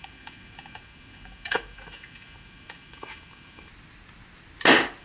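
Metal back of a Meopta Flexaret VI twin-lens reflex camera being swung shut and pressed home by hand: faint scattered clicks and taps, a small click about one and a half seconds in, then one sharp snap as the back latches about four and a half seconds in.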